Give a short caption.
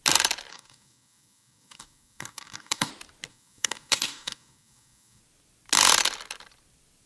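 Briefcase being handled, its latches and lock snapping and the case knocking: a series of sharp clicks and short knocks, some in quick pairs or clusters, with quiet gaps between.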